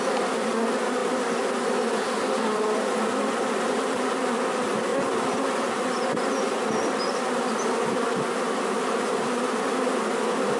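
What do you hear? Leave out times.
Honeybees buzzing in large numbers around an opened, disturbed hive: a steady, even hum. A few light knocks cut through it.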